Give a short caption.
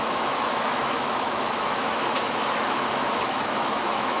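Steady background hiss of room noise, even and unchanging, with no distinct events.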